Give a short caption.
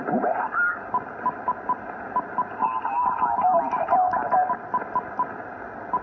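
Shortwave transceiver receiving the 40-meter amateur band in lower sideband while being tuned up the band: steady static hiss with garbled, off-tune voices of distant stations.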